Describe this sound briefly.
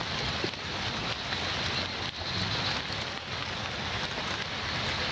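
Steady rain.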